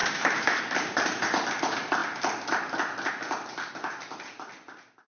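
Live audience applauding, loudest at first and dying down over about five seconds, then cut off suddenly.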